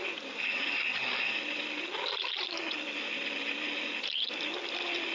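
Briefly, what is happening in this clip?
Water rushing past an underwater camera towed with trolled squid rigs, over a steady high whine and a low hum that rises and falls in pitch, with several short, louder rushes of water.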